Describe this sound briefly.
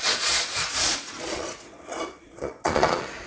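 Raw potato being grated on the fine side of a stainless steel box grater.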